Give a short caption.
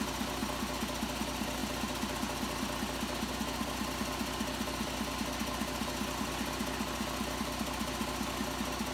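2012 Detroit DD13 inline-six diesel engine running steadily at idle on a test stand, with an even rapid pulse and no revving.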